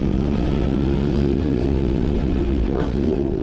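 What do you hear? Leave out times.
Supercharged inline-four of a 2020 Kawasaki Z H2 with an SC-Project CRT exhaust, running at low speed.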